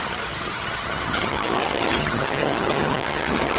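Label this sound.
waves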